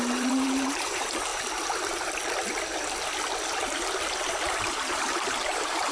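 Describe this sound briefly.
Shallow stream flowing over rocks: a steady rush of running water.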